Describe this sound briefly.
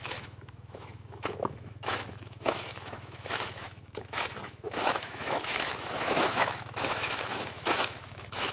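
Footsteps crunching through dry fallen leaves, a crackling crunch with each step at a steady walking pace.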